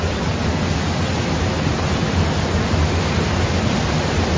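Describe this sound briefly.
Steady rushing noise of flowing river water, even and unbroken, heaviest in the low end.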